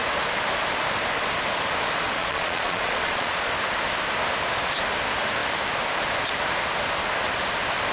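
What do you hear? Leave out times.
Steady rush of a shallow river running over rocks.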